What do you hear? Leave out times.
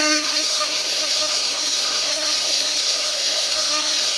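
A mini CNC router's spindle is running steadily with a whine while its bit mills a relief into a wooden board.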